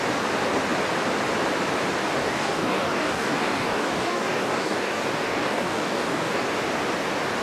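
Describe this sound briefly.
Whitewater rapids rushing.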